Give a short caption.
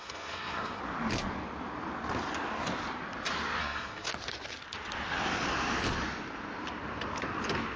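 A car heard from inside the cabin while it is driven: steady road noise under a low engine hum. A handful of sharp knocks and clicks sound through it.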